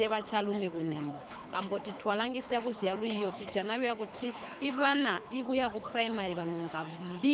Freedom Square, Binga, Zimbabwe - today is an important day for women....
a statement by Sihle Dlamini of the Ministry of Women Affairs (ChiTonga/ English)
recordings from the first public celebration of International Women’s Day at Binga’s urban centre convened by the Ministry of Women Affairs Zimbabwe